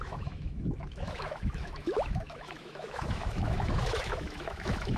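Shallow water sloshing and splashing, with wind on the microphone.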